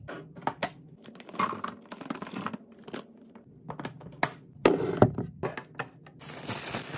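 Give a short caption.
Hard plastic clicking and knocking as food storage containers, a snap-down canister lid, small plastic drink bottles and a clear fridge bin are handled and set down.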